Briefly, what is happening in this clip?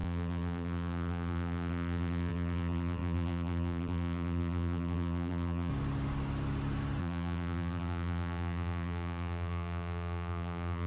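Kenworth T800's Caterpillar C15 diesel engine running steadily at highway cruise.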